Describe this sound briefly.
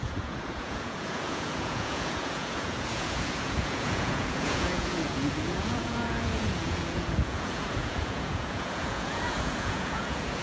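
Ocean surf breaking and washing over rocks at the foot of a cliff.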